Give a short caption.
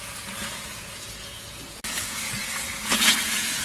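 A metal ladle scraping and clattering in quick strokes while stirring a clay cooking pot over a wood fire.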